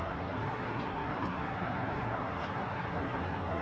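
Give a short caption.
Steady outdoor roar of airport and road traffic.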